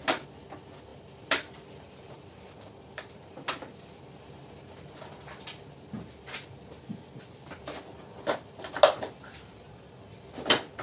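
Scattered plastic clicks and knocks as a scooter's plastic body panel is worked loose and handled, with a cluster of louder knocks near the end.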